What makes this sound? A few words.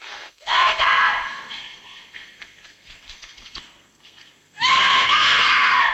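scream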